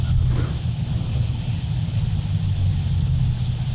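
Steady high-pitched chorus of insects droning in the summer woods, over a low steady rumble from the slowly moving truck.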